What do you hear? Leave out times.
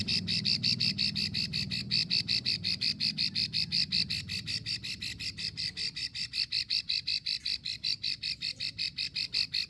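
A female plain prinia (prenjak sawah) giving its long 'ngekrek' call.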